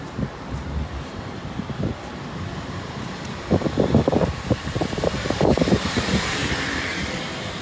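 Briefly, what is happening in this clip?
Street traffic noise: a steady background hum.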